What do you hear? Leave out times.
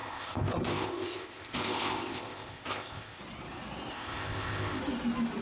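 Automated side-loader garbage truck running with its natural-gas engine, punctuated by a series of sharp clanks and bangs from its lifting arm, body and carts.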